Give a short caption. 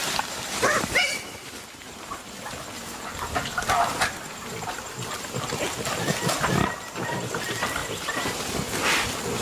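A herd of wild boars feeding and rooting through leafy greens: steady crunching, rustling and snuffling, with an occasional short call.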